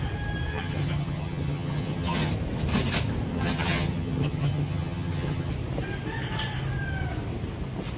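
A rooster crowing twice: one drawn-out crow at the start and another about six seconds in. A few short sharp clatters fall in between, over a steady low rumble.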